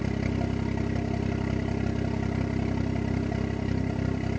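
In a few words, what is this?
car exhaust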